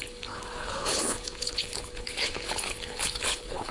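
Shell of a large soy-marinated tiger prawn being cracked and pulled apart by hand: a run of sharp, wet cracks and clicks, with a denser crackle about a second in.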